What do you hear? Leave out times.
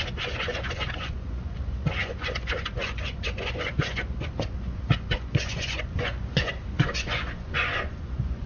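Thick oyster fritter batter being stirred and worked in a plastic mixing bowl.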